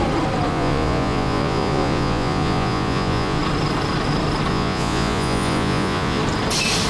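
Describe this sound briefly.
Volvo B10L bus diesel engine and ZF automatic driveline heard from inside the cabin, running steadily under way. Its whining tones fall in pitch as the bus slows, and it settles to a quieter drone.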